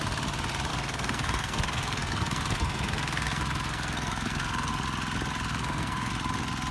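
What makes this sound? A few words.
tractor engine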